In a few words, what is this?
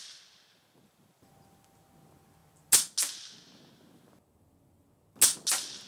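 air rifle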